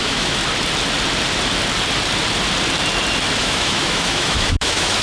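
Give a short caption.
Heavy rain pouring down steadily onto a wet street, a dense even hiss.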